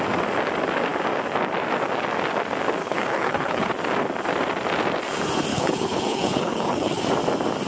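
Zipline trolley pulleys running along the steel cable, a steady whirring rush mixed with wind on the microphone, turning hissier about halfway through.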